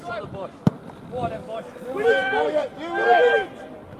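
Voices shouting calls across a football pitch, loudest in the second half, with a single sharp thud of a football being kicked just under a second in.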